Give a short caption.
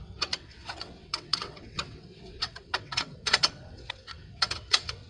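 Metal parts and hand tools clinking and clicking irregularly as a tricycle's rear axle is fitted into its frame.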